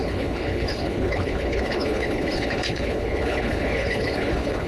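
Birds chirping in short calls over a faint, steady low background, with one sharp click nearly three seconds in.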